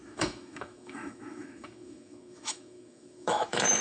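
A few light metallic clicks and taps of a steel pin and punch being handled in a transmission shift-rail fork. Near the end comes a brief, loud metallic clatter with a high ring, as a small steel part or tool is set down.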